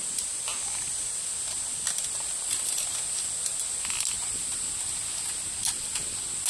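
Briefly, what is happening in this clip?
Insects droning in one steady, high, even tone.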